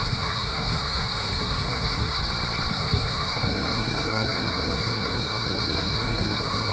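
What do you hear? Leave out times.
80cc two-stroke bicycle engine kit running steadily as the motorized bicycle rides along.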